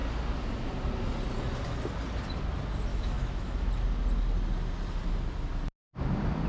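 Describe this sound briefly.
Street ambience of road traffic: cars and a van passing with a low engine rumble.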